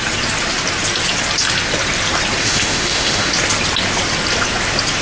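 Rain pattering: a steady hiss with scattered light drop ticks, one sharper tick about four seconds in.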